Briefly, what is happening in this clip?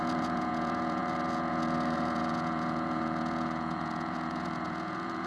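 Single-engine light plane's piston engine and propeller at full takeoff power, a steady drone heard from inside the cockpit through the takeoff roll, liftoff and climb-out.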